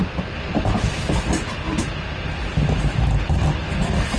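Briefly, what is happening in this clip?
Cardboard shipping box being handled and its flaps pried open by hand close to the microphone: irregular low bumps and thuds with short scrapes and rustles of cardboard.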